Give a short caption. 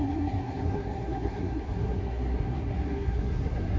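Sydney Trains double-deck electric train moving off along the platform: the traction motors whine, rising in pitch, over a steady rumble of wheels on rail.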